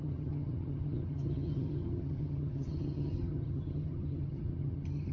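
Steady low rumble of a car in motion, heard from inside the cabin: engine and tyre noise.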